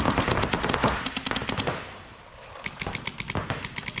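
Paintball markers firing rapid strings of shots, many a second, with several players shooting at once. The shooting is dense for the first two seconds, slackens briefly, then picks up again.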